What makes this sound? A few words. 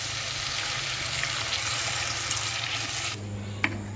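sizzling pot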